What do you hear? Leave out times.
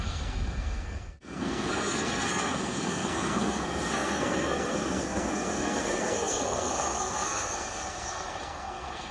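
Airliner's engines running loud as the plane passes, a high whine gliding slowly down over a heavy rumble.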